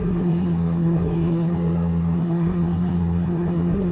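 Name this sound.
outboard motor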